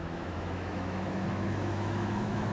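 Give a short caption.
Motor vehicle engine running with a steady low hum over road noise, as heard riding aboard.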